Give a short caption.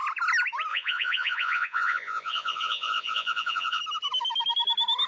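White-rumped shama singing almost without a break.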